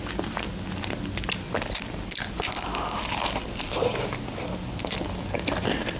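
Eating a club sandwich on toasted bread: a crunching bite into the toast near the middle, amid steady wet chewing with scattered small clicks.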